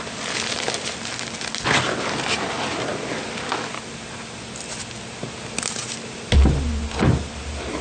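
Hands digging into and crumbling powdered gym chalk, a soft, crumbly crunching with scattered small crackles. Two heavier thumps come about two-thirds of the way through.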